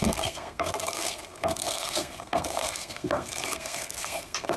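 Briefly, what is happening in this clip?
Wooden pestle pounding in a small wooden mortar.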